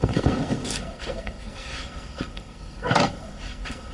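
Handling noise: a few light knocks and clicks in the first second, then one short, louder rustle-like knock about three seconds in.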